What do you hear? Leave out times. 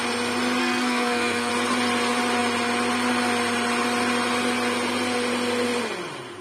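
Geepas electric blender motor running with a steady whine.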